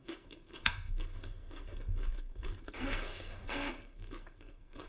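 Close-miked chewing and crunching of a mouthful of salad: lettuce, cucumber and onion with rice and chicken. There is a sharp click a little under a second in, and about three seconds in a louder rustling scrape lasting about a second as a wooden spoon digs through the lettuce in the glass dish.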